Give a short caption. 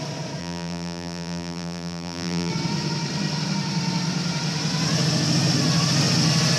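Lifted Jeep Wrangler YJ engine revving as it drives through a deep muddy water hole.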